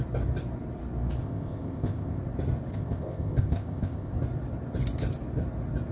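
Hard-boiled eggshell being cracked and peeled by hand, giving small irregular clicks and crackles over a steady low hum.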